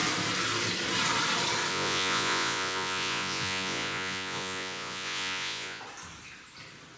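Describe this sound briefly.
Liquid poured from a large stainless steel pot into a stainless steel pot in a steel sink: a couple of short splashes.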